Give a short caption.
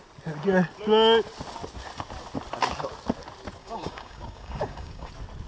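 Airsoft guns firing.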